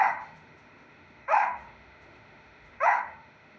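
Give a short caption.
Small long-haired dog barking, seven short, sharp barks at uneven intervals, aimed at a food bowl set on top of a box out of its reach.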